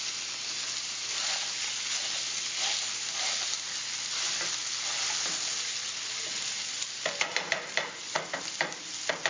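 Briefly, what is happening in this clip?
Ground pork sausage sizzling as it browns in a nonstick skillet, stirred and broken up with a wooden spatula.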